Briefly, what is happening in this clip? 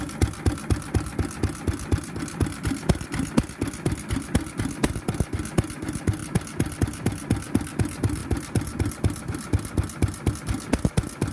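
International Harvester Model M 3 hp single-cylinder hit-and-miss stationary engine running steadily.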